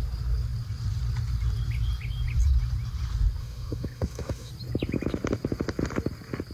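Outdoor ambience: birds chirping over a low wind rumble, with a steady high insect drone. A quick run of clicks comes in over the last couple of seconds.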